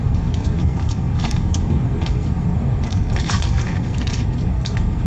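Foil wrapper of a baseball card pack crinkling and crackling in the hands as it is flexed and pulled open at its sealed end, in scattered small crackles.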